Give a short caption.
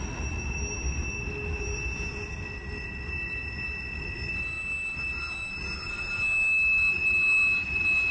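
Freight train cars rolling past, their steel wheels squealing against the rails over a steady rumble.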